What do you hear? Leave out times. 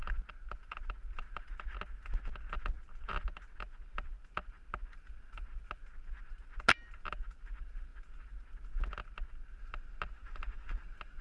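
Helmet-camera sound of a mountain bike ride on a dirt trail: wind buffeting the microphone, with a constant rattle and clatter of the bike and camera over the bumps.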